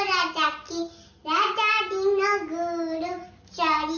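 A young girl chanting a Sindhi nursery rhyme in a high, singsong voice, unaccompanied, in short phrases with held notes.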